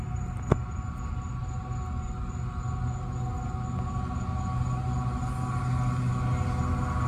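Mosquito fogging truck approaching: a steady, droning hum with several held tones that grows louder as it nears. A single sharp click about half a second in.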